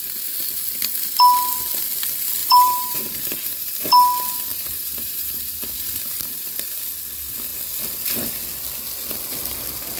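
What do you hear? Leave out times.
Meat skewers sizzling over charcoal on a grill, a steady hiss with scattered small crackles.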